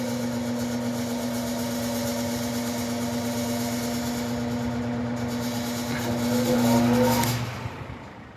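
High-velocity floor fan's electric motor running with a steady hum and rush of air; about seven and a half seconds in it is switched off, the hum stops and the sound dies away.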